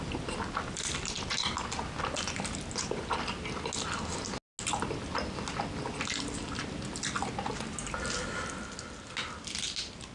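Close-miked chewing and wet mouth smacks of a person eating sambal-coated grilled chicken (ayam bakar), with many quick clicks from biting and pulling meat off the bone. The sound cuts out for an instant about four and a half seconds in.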